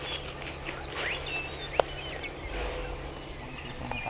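Small birds chirping with many short, sliding whistles over a low, steady background rumble, with one sharp click about two seconds in.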